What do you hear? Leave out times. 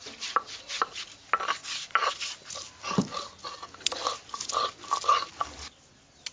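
Stone roller knocking against a flat stone grinding slab (shil-nora) as garlic cloves are crushed.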